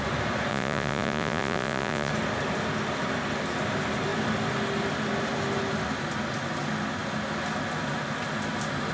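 A boat's engine running at a steady speed under a constant rushing noise of wind and water.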